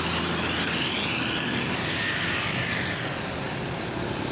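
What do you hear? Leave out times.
A heavy tanker truck drives past close by.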